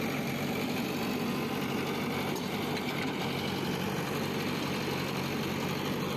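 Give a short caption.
JCB 3DX backhoe loader's diesel engine running steadily while the backhoe digs soil.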